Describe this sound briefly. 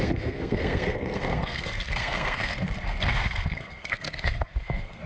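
Whitewater rushing and splashing around an inflatable raft running rapids, picked up close on a helmet-mounted GoPro, with many sharp knocks.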